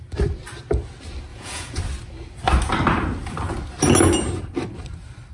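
Handling noise as the recording camera is picked up and turned around: a few light knocks, a rustling stretch, and a sharp, ringing clink a little after three and a half seconds in.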